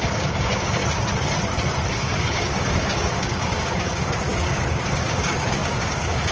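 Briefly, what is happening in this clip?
Truck engine and road noise running steadily inside the cab.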